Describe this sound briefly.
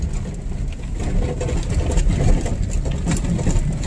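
Vehicle driving along a rough dirt track, heard from inside: steady low engine and tyre rumble with a few knocks and rattles as it rides over the ruts.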